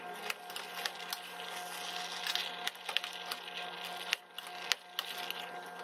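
Metal spoon stirring diced zucchini and tomato in a pot: irregular clicks and scrapes of the spoon against the pot and the vegetable pieces, with a faint steady hum underneath.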